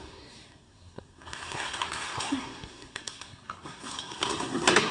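Plastic packets and bags rustling, with scattered light knocks and clicks as groceries are put onto refrigerator shelves; the rustling is loudest near the end.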